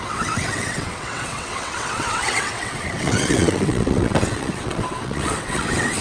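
Sworkz S12-1R radio-controlled buggy running around the track, its faint motor note rising and falling as it accelerates and brakes. A louder low rumble comes in about two and a half seconds in and lasts a little over a second.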